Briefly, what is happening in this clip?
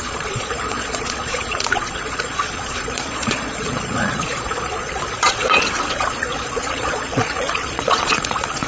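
Shallow stream trickling steadily over rocks, with a few sharp knocks from a cleaver chopping on a wooden board.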